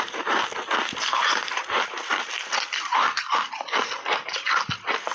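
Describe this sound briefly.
Frozen pink shaved ice coated in milk powder crunching and crackling as gloved hands break it apart.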